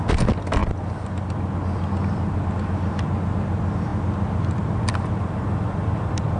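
Steady low rumble of approaching diesel locomotives, with a few light clicks about half a second in.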